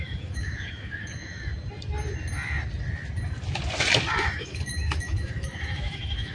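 Animal cries over a steady outdoor background, the loudest a single cry about three and a half seconds in.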